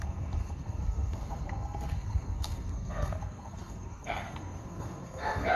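Street dogs barking in short bursts: one about two and a half seconds in, another at four and a half, then a louder run of barks near six seconds.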